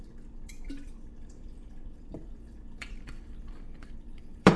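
Lime juice dripping from a small bottle into a blender jar, then bottles being handled, with a few light clicks and one sharp, loud click near the end.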